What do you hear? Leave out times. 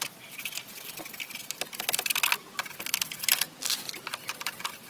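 An old toothbrush scrubbing the wet engine and exhaust of a scooter, with squirts from a trigger spray bottle of soapy water, in irregular scratchy bursts.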